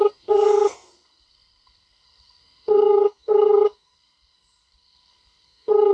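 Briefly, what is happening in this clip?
Phone ringback tone playing from a smartphone's loudspeaker.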